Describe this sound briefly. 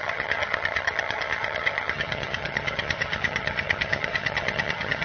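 Single-cylinder diesel engine of a Kubota RT120 walking tractor running under load in deep mud, a rapid, even chugging whose note changes a few times.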